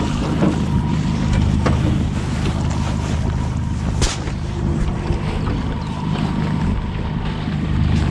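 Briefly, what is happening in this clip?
Boat's outboard motor running steadily at low speed.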